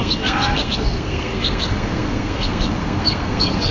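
Birds chirping: a scattered series of short, high chirps.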